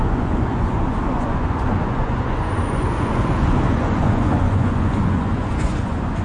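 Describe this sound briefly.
Steady road traffic noise from cars on a city street.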